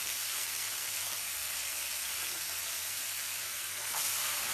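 Daikon and carrot sticks sizzling in hot sesame oil in a frying pan as mentsuyu is poured in for a kinpira-style stir-fry; the steady sizzle swells about four seconds in as steam rises from the pan.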